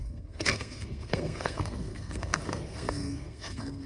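Shot-through books being handled and searched: scattered rustles and light clicks, with one sharp knock about half a second in.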